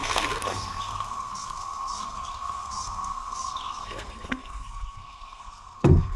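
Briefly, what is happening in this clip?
Kayak paddle strokes.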